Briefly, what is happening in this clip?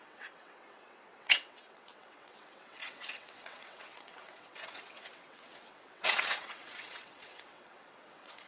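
Baking parchment rustling and crinkling in irregular bursts as it is pulled tight and rolled around a roll cake, with a few sharp snaps of the paper.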